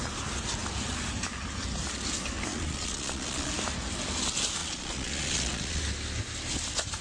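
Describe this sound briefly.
Wind buffeting a handheld phone's microphone while walking, a steady low rumble.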